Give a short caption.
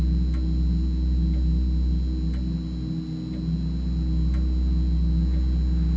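A steady low drone with faint scattered ticks.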